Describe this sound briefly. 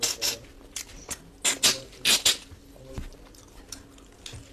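Close-miked eating with the hands: wet chewing and lip smacks with many sharp clicks, and fingers scraping food around a stainless steel plate.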